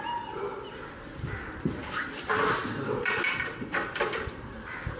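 A sharp knock of a cricket ball striking, about halfway through, followed by a few smaller knocks and clatters.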